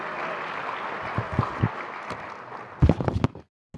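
Audience applause fading away, followed by a few scattered knocks and a short cluster of sharp knocks near the end.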